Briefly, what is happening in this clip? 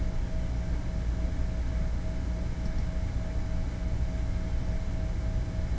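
Steady low electrical hum with a faint constant tone above it, the background noise of a computer recording setup.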